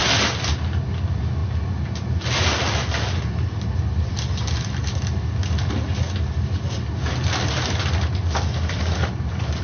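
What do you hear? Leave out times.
Metal clinks, knocks and scraping from the gear shafts of a VW Passat manual gearbox being worked out of the casing.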